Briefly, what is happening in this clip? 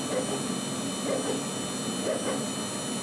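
Spindle of a home-built CNC milling machine running at 8000 rpm with a Holex ProSteel 4.2 mm drill cutting into C45 steel: a steady high whine over a noisy hiss.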